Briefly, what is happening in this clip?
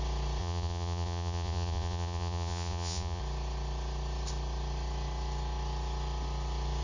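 Electric air compressor running steadily with a low hum while it inflates an ATV tire's inner tube through a hose on the valve stem.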